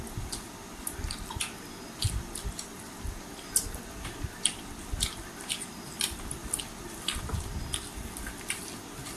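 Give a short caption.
People eating rice and fish curry by hand: chewing and wet mouth clicks, with fingers squishing the rice, and a scattering of small sharp clicks and a few soft low knocks.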